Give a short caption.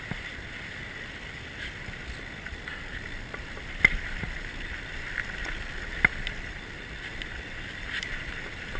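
Orbea Occam mountain bike rolling fast along a dry dirt singletrack: a steady rushing noise with frequent sharp knocks and rattles as the bike goes over bumps.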